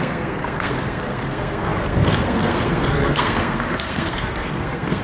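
Table tennis balls clicking off tables and rackets in quick, irregular succession during rallies at more than one table.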